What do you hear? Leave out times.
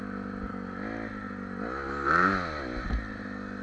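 Honda CRF150R dirt bike's single-cylinder four-stroke engine riding along a gravel trail, its pitch rising and falling with the throttle.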